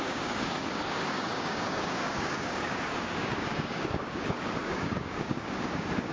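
Ocean surf breaking and washing up the beach in a steady rush. Wind buffets the microphone in uneven gusts during the second half.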